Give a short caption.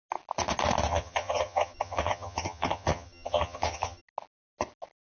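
Handling noise.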